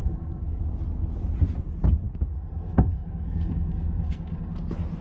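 A vehicle engine idling steadily with a low hum, with two sharp thumps about two and three seconds in and lighter knocks after them.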